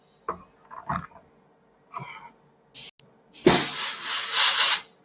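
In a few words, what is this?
airbrush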